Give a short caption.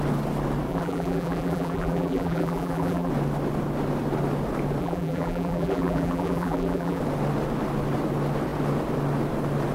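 Steady wind noise buffeting a roof-mounted camera microphone on a moving car, mixed with road noise and a steady low hum.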